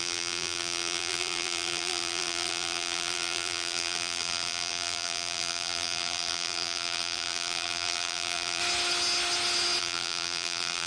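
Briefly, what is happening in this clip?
DCA electric wood router running at full speed while its bit cuts freehand into a wooden board: a steady motor whine over the rasp of the cut.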